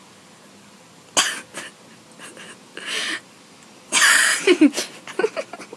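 Coughing: a short sharp cough about a second in, a softer breathy one near the middle, and the loudest cough about three and a half seconds in, followed by a quick run of short voice sounds.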